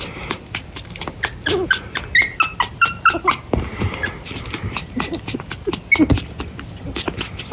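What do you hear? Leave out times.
Young puppies squeaking.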